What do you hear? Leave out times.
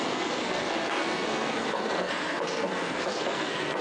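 HLDS-630T screw press for refractory bricks and its workshop running.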